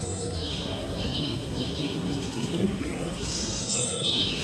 keyembempt secret spot - finally peace
weekend van da corona